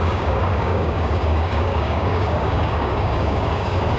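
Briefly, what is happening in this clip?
Big Thunder Mountain Railroad's mine-train roller coaster running along its track, heard from inside a car: a loud, steady running noise with a heavy low rumble.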